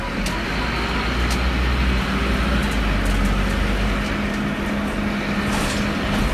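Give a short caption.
Scania N270UD Darwen OmniDekka double-decker bus under way: a steady engine drone and road rumble heard inside the upper-deck cabin.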